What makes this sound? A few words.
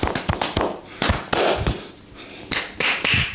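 head massage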